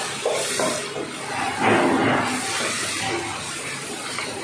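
Eggplant pieces coated in chilli powder frying in a nonstick kadai, sizzling while a wooden spatula stirs and scrapes through them, with the loudest stir about two seconds in.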